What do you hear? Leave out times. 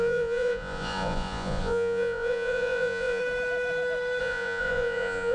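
Steam locomotive whistle blowing one steady note.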